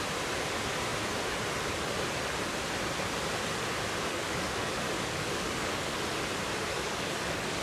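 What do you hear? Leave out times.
Rocky mountain stream flowing over boulders and down a small waterfall: a steady, even rush of water.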